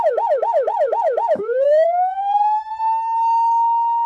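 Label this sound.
police siren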